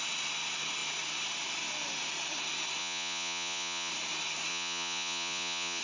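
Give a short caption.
Ninja blender motor running steadily at full speed, its blades churning a thick fruit smoothie mix in the jar. A loud, even whine with a few steady tones that holds without a break.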